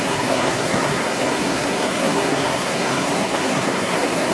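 Whitewater river rapids rushing steadily.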